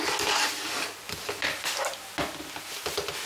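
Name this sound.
toy blocks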